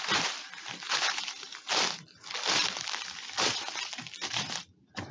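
Footsteps crunching through dry fallen leaves at a steady walking pace, about seven steps, stopping near the end.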